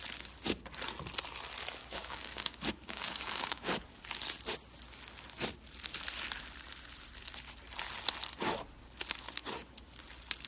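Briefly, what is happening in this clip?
Fluffy, crunchy blue slime squeezed and pulled apart by hand, giving irregular bursts of crackling, crinkling and tearing with brief pauses between squeezes.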